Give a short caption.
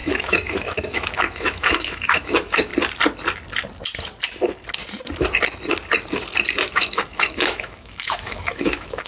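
Close-miked chewing: wet, crunchy mouth clicks and snaps from eating grilled kielbasa sausage and saucy instant noodles.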